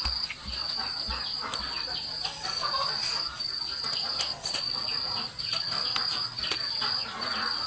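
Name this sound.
insect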